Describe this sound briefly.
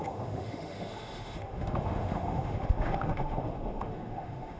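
Underwater sound of a diver recorded from below the surface.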